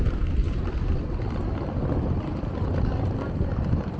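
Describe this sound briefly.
Wheels of a suitcase rolling over brick paving, a continuous rapid rattle as they cross the joints between the pavers.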